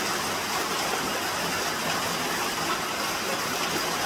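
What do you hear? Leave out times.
Steady, even rushing of water, unbroken and unchanging.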